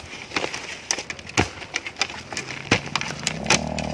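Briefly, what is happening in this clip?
A hoe blade chopping into earth, several sharp irregular strikes.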